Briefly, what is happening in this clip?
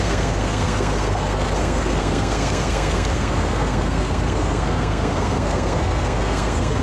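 Stream water rushing steadily over a small concrete weir and down its spillway, a loud, even rush. Underneath runs a low, steady hum from the excavator's engine idling, with a few faint scrapes of a rake on the concrete.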